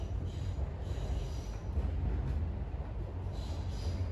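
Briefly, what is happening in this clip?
Cabin sound of an MTR Kwun Tong Line C-train running: a steady low rumble of wheels on rail.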